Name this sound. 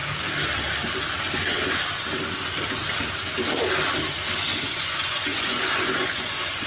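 wok stirring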